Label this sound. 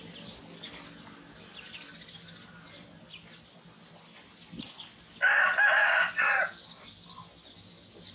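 rooster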